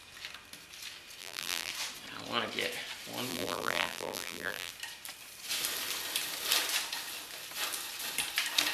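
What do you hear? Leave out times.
Danish paper cord being pulled through the woven seat: a dry rasping rustle that swells and fades in repeated long pulls.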